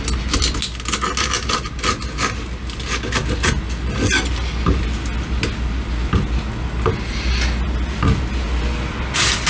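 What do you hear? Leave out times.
Kitchen knife scraping and tapping on a cutting board while filleting small kisu (Japanese whiting): irregular clicks and short scrapes.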